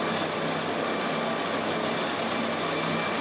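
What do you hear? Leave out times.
Air-ambulance helicopter running on the ground with its rotor turning before liftoff: a steady turbine whine over constant rotor and engine noise.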